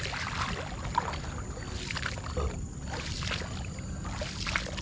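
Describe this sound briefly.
A coracle being paddled through calm river water.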